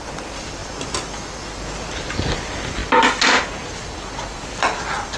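A spatula stirring in a pan, scraping sharply four times in the second half, twice in quick succession then twice more, as ground chana dal powder is mixed into thick sugar syrup.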